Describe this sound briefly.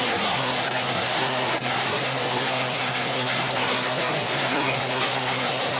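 Supercharged Top Fuel dragster engine running loud and steady during a pit warm-up.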